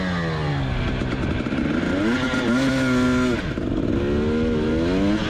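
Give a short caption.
KTM 300 XC TPI two-stroke single-cylinder dirt bike engine under way in sand, repeatedly revving up and falling back in pitch as the throttle is worked.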